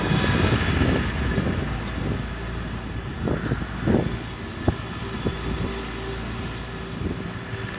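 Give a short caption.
City street traffic ambience: a steady low rumble.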